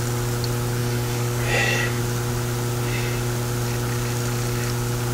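Microwave oven transformer humming steadily under high-voltage load while it burns branching Lichtenberg-style 'trees' into wood: a low even electrical hum with a ladder of higher overtones.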